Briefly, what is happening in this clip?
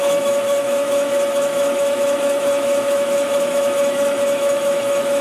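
Small bench lathe running steadily with a strong high hum while a 1/4-inch reamer is fed into a spinning casting held in the four-jaw chuck.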